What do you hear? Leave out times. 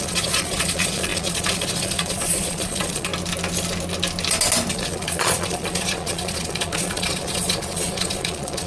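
Fish deep-frying in a pot of hot oil: a steady bubbling, crackling sizzle over a steady low hum.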